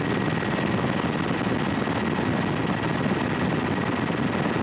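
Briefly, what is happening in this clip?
Helicopter heard from on board.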